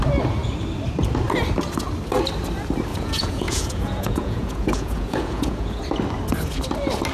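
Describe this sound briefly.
Tennis rally: a serve.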